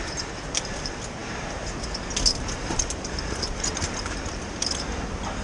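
Footsteps on a rocky path of loose stones and scree, with irregular clicking and crunching of stones shifting underfoot.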